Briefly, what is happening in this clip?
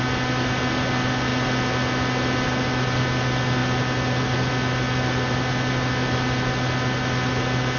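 FX-79 Buffalo flying wing's electric pusher motor and propeller droning at a steady throttle, picked up by the onboard camera, with air rushing past the airframe. The pitch holds steady throughout.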